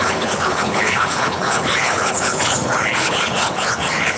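Muscovy ducks giving quiet, breathy hisses in short irregular puffs.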